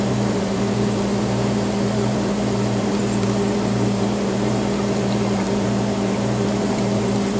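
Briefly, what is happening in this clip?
Steady low mechanical hum over a constant hiss, unchanging throughout.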